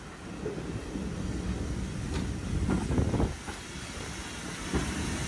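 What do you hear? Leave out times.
Preserved Furness Railway No. 20 steam train passing slowly: the carriages rumble by with irregular wheel knocks over the rail joints.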